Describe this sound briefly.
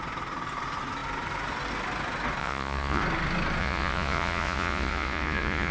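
Off-road 4x4 truck driving slowly over a dirt track, with engine and tyre noise.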